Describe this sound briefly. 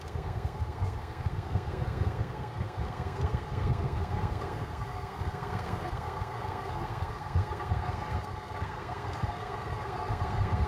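Wind buffeting on the microphone and road rumble from a road bike descending a mountain road at speed, with a steady hum running underneath.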